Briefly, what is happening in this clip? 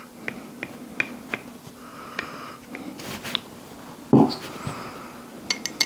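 Small metal parts of an AR-15 bolt carrier group clicking as they are handled during reassembly.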